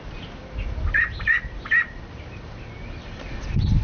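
Three short, high-pitched peeping calls from young ducks a little over a month old, a bit over a second in, with faint chirping of small birds in the background.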